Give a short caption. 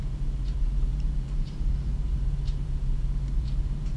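A steady low hum, with a few faint light clicks over it.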